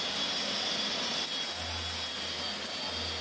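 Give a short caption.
MIG welding with CO2 shielding gas: the wire-fed arc crackling and hissing steadily.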